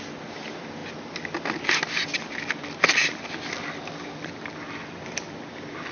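Scraping and rustling of close movement, like steps scuffing a gritty, debris-strewn floor, with a sharp click about three seconds in, over a steady low hum.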